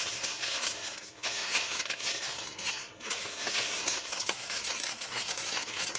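Aluminium foil crinkling and crackling as it is stretched over a metal pot of rice and crimped down around the rim to seal it, with two short lulls.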